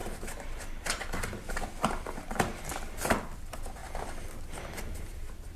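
A rubber wiring grommet being pushed and worked into place by hand on a scooter's plastic fairing: irregular small clicks and rustles of rubber, wire and plastic.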